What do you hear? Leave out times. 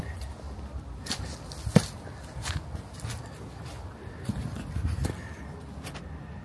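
Footsteps on leaf-covered concrete, irregular steps and scuffs.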